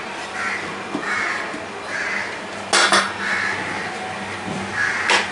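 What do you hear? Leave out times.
Wooden rolling pin rolling out thepla dough on an aluminium rolling board, with sharp clacks of wood on metal.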